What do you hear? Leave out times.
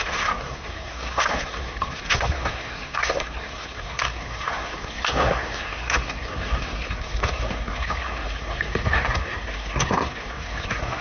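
Small woodland stream trickling, with irregular sharp drips and splashes standing out over a low, steady wash of water.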